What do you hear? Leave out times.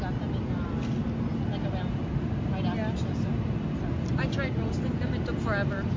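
Steady low rumble of an airliner cabin in flight: engine and airflow noise, even and unbroken.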